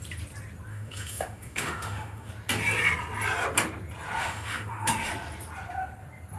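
Cooking in a steel kadai: water poured from a plastic mug into simmering curry gravy, and a metal spatula scraping and clinking against the pan as it is stirred, with a low steady hum underneath.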